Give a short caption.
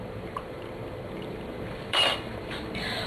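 Steady faint liquid bubbling and hiss from an HHO gas generator and torch.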